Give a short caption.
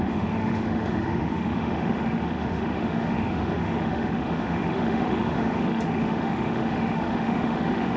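Heavy rotator wrecker's diesel engine running steadily, powering the boom hydraulics while it lowers a suspended forklift.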